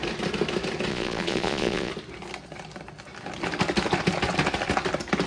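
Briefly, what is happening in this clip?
Electrolyte drink powder being shaken up in water in a container to dissolve it, in several bursts of rapid shaking.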